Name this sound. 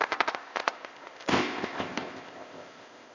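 fireworks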